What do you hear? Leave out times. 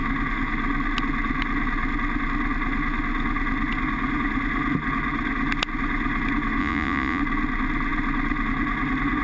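Kawasaki KLR650's single-cylinder engine running at a steady, low speed, picked up by a camera mounted on the bike.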